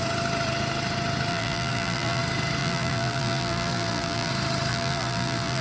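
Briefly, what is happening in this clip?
Warthog floating pump's engine running steadily at constant speed while pumping out floodwater.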